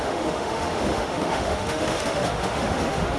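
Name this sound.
freight train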